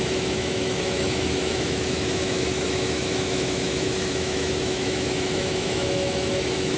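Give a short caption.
CNC router spindle whining at a steady pitch as its pointed engraving bit carves fine lettering into a wooden block.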